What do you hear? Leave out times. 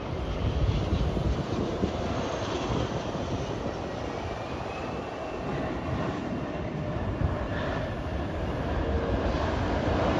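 Airbus A380 jetliner landing and rolling out.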